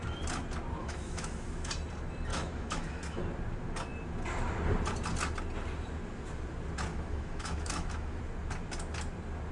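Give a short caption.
Ship-to-shore container crane machinery running, with a steady low hum and repeated metallic clanks and knocks as the spreader and container are handled.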